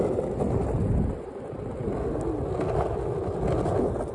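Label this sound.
longboard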